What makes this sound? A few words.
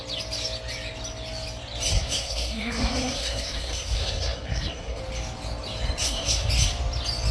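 bird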